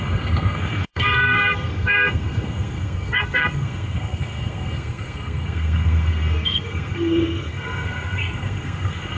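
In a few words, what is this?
car horn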